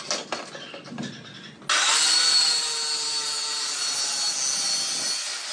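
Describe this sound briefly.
Light clicks and knocks as a steel tube is set in the vise.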